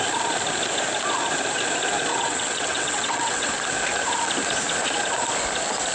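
Outdoor wild-grassland ambience: a steady high drone and hiss, with a short, even-pitched call repeating about once a second and scattered faint clicks.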